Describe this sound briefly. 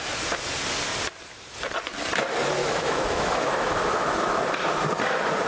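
Skateboard wheels rolling on smooth concrete.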